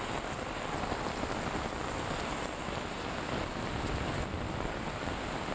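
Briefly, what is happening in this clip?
Heavy rain: a steady, even hiss of a downpour falling on leaves, roofs and a wet paved lane, with runoff pouring off the eaves.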